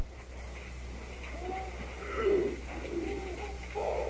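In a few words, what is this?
bird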